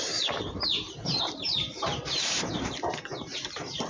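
Birds chirping over and over: short high calls that fall in pitch, several a second. A brief rushing noise comes just past the middle.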